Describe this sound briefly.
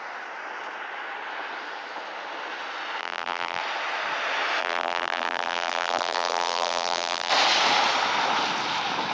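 A passing vehicle.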